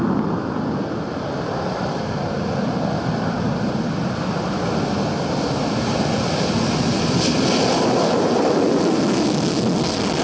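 Steady rushing jet noise from an F-22 Raptor's twin Pratt & Whitney F119 engines during a takeoff run. The noise turns hissier about seven and a half seconds in as the afterburners light.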